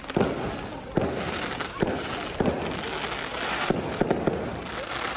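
Aerial fireworks going off: sharp bangs about once a second, with three in quick succession about three and a half seconds in, over a continuous crackling hiss.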